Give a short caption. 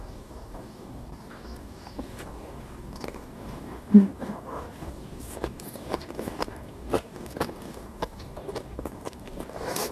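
Close-up biting and chewing of a perilla-leaf wrap of grilled hagfish with pickled radish and ginger.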